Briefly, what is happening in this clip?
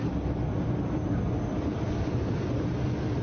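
EMD 567 two-stroke diesel engines of DA class locomotives running steadily under way, heard from the cab with wind and rail noise.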